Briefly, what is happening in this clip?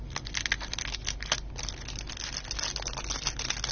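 Plastic candy wrappers being crinkled, peeled and torn open by hand: the clear wrapper of a lollipop and the foil pack of a chocolate wafer bar. The rustling comes in several crisp spells, with quieter handling clicks in between.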